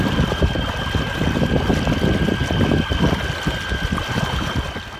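Torqeedo Travel 401 electric outboard running at speed with a steady high whine, over the wash of its propeller in the water and wind buffeting the microphone. The sound fades out near the end.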